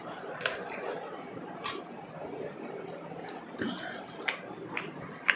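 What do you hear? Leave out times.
A hand mixing cooked rice and curry on a steel plate: soft squishing of the rice, with about five sharp clicks of fingers against the metal plate.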